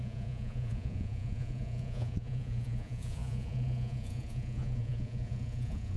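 Boat's outboard motor running steadily, a continuous low rumble.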